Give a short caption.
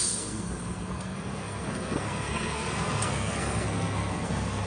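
Nearby road traffic: a heavy vehicle's engine runs low.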